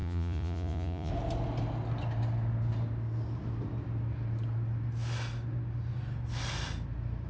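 Trigger spray bottle squirting soapy water onto a freshly plugged tire to check the plug for leaks: two short hissing sprays a little over a second apart, midway through, over a steady low hum.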